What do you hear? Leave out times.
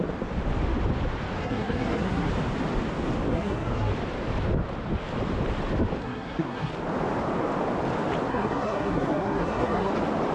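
Fast river water rushing past an inflatable packraft, with wind buffeting the microphone.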